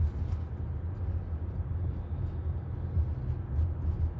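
Steady low rumble inside a moving car's cabin: engine and tyre noise while driving.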